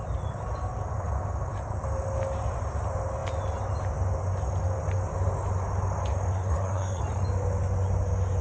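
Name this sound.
insects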